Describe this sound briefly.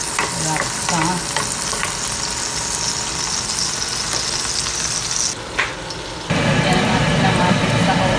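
Potato wedges and onions sizzling as they fry in oil in a nonstick pot, with a few sharp clicks of tongs against the pot as they are turned.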